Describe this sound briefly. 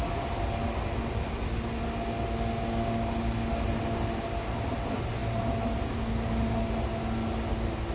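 Inside a moving 8500-series electric train car with Hitachi traction motors: steady running noise from wheels, rails and motors, with a low hum and a higher motor tone that fade in and out.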